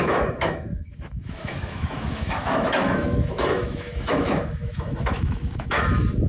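Metal clunks and rattles from a John Deere combine's folding access ladder as its latch handles are worked to unlock and release it: a string of sharp knocks, some with a brief metallic ring.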